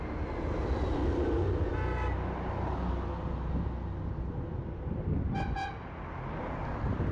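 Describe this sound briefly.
Cars in a Ferrari parade driving past on a road.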